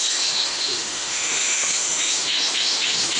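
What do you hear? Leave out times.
Insects chirping: a steady high-pitched chorus with short chirps repeated over it.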